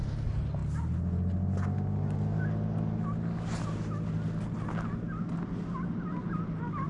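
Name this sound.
vehicle engine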